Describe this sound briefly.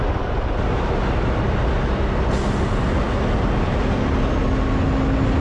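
Kenworth semi truck driving, heard from outside the cab: loud wind and road noise over the diesel engine's drone.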